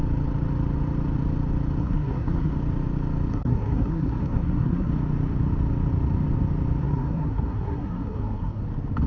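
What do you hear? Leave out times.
Yamaha WR250R's single-cylinder engine under way, picked up by a helmet-mounted mic.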